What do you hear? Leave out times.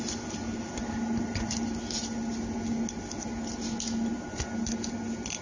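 Hands turning over and handling a spin-welded polypropylene filter cup, with scattered light plastic taps and rustles, over a steady low hum from the machinery.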